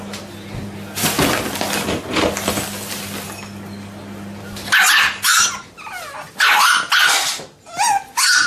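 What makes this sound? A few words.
puppy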